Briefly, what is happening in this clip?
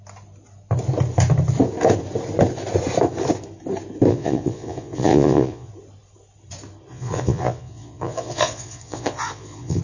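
Hands handling the plastic parts of a tablet holder and its cardboard box: irregular clicks, knocks and rubbing in bursts, with short pauses between them.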